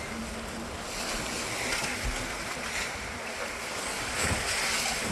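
Sportfishing boat under way: a steady engine hum beneath the wash of water churning off the stern and wind on the microphone, with a few dull thumps.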